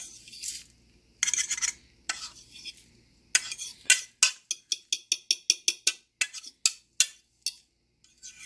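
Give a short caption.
A utensil stirring and clinking in a dish, mixing graham cracker crumbs with brown sugar and soft butter for a cheesecake crust.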